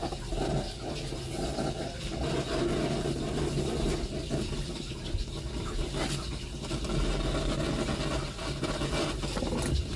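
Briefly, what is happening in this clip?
Fire burning in a bowl with an irregular rushing noise, mixed with rustling and small clicks of handling around a foil tray.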